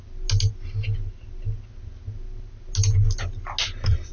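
Sharp clicks and light knocks from a computer mouse and keyboard being worked, in a short group about half a second in and a busier cluster near the end.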